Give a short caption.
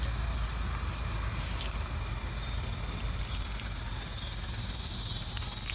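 Summer evening insect chorus of crickets and other field insects: a steady high buzzing with a regular chirp repeating for much of the time, over a low rumble.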